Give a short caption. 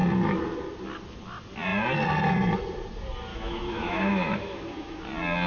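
Red deer stag roaring its rutting call.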